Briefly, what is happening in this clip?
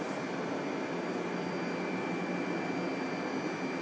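AXYZ CNC router spindle routing a wooden sheet while its dust extraction draws off the chips: a steady hum and rushing air noise.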